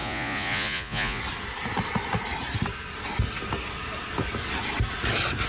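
Steady hiss of a coin-operated car wash's high-pressure spray wand, with scattered low knocks and a louder surge of spray about four and a half seconds in.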